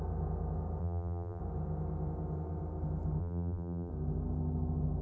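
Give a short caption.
Earth and Moon planet gongs ringing together in a long, steady wash of overlapping deep tones and shimmering overtones, with no fresh strike heard.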